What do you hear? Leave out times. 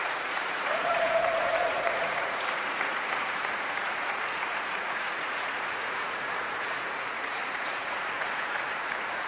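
A concert audience applauding steadily.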